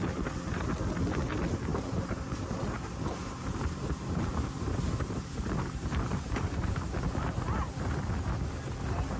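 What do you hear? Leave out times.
Wind buffeting the microphone on a motorboat under way, over the steady drone of the boat's engine.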